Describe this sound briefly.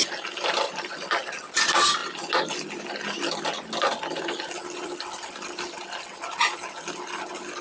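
Steel ladle stirring and scraping a thick spinach gravy in a nonstick pot.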